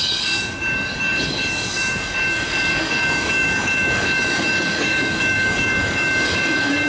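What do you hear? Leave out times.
CN double-stack container train's well cars rolling past, with a steady rumble of wheels on rail. Steady high-pitched squealing rides over it, with shorter shrill squeals coming and going: wheel flange squeal on the curve.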